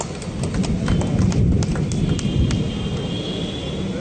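Scattered sharp clicks at an uneven pace, over a low rumble that swells between about one and three seconds in.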